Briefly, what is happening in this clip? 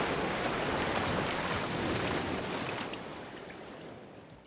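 A big, sudden splash in a river as an Australian freshwater crocodile lunges at a skimming flying fox.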